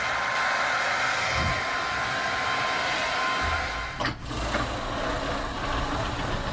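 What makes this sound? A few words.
hair dryer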